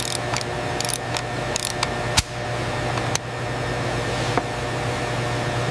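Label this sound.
rifle assembly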